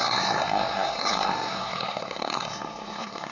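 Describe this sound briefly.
50 cc dirt pit bike's small single-cylinder engine revving up and falling back again and again as it is ridden round a dirt track through the gears.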